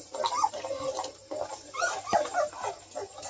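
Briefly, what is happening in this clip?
Two-week-old Bluetick Coonhound puppies making many short, soft squeaking calls, one after another.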